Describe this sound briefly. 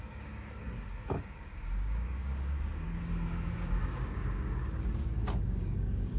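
Car engine idling, heard from inside the cabin, with passing traffic swelling and fading now and then.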